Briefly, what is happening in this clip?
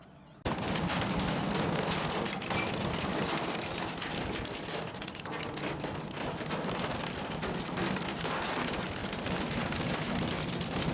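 Industrial twin-shaft shredder crunching through material. Loud, continuous cracking and splintering as a wooden plank is torn apart.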